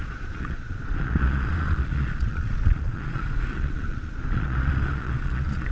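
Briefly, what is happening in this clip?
Wind buffeting the body-worn camera's microphone in gusts during a fast ski descent in powder, with brief sprays of hiss from the skis cutting through snow.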